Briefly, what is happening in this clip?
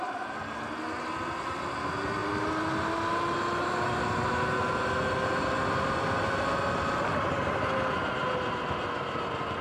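Sur-Ron X electric dirt bike's motor and drive whining while riding.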